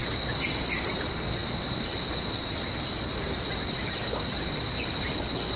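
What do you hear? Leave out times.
Steady, shrill chorus of forest insects, two unbroken high-pitched bands of buzzing, with a few faint chirps.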